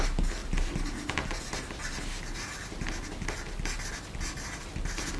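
Pencil writing on paper: faint, scratchy strokes of handwriting.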